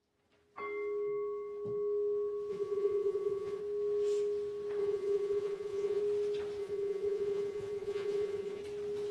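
A Buddhist bowl bell struck once about a second in, ringing with one steady tone and fainter higher overtones that die away first, its sound wavering about once a second as it slowly fades. Two small knocks near the end.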